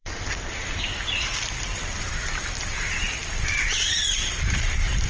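After a moment of dead silence, outdoor ambience with a low rumble underneath. Birds call a few times in the middle, and there is a single sharp click near the end.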